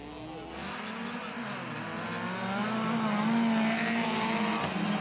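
Engines of several folkrace saloon cars running hard together, several pitches rising and falling over one another as the pack races past, loudest about three and a half seconds in.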